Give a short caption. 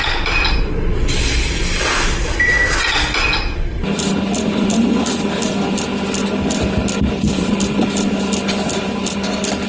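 Charcoal sticks taped to the fingertips tapping, scratching and scraping across paper in quick, irregular clicks.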